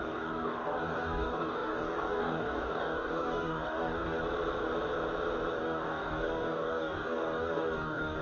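Electric motor of an RC hydroplane spinning its flex shaft on the bench, out of the water: a steady run with a thin high whine, which cuts off near the end.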